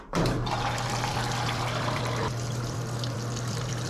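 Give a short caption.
Washing machine filling with water.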